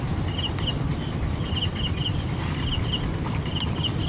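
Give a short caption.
Outdoor field ambience.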